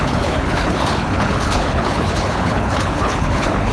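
Footsteps on a paved street at a steady walking pace, about two steps a second, over a faint low city rumble.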